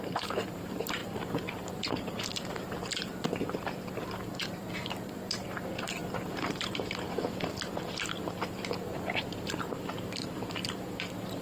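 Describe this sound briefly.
Close-miked eating sounds: a man biting and chewing pieces of spicy chicken curry, with frequent sharp wet clicks, smacks and some crunching.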